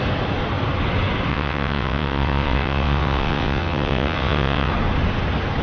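Jet airliner engines making a loud, steady rumbling noise with no clear pitch, cut off abruptly at the end.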